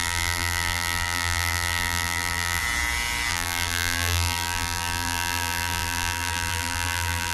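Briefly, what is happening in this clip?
Electric hair clippers buzzing steadily as they cut the hair around the ear.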